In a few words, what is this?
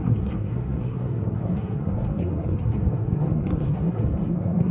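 wind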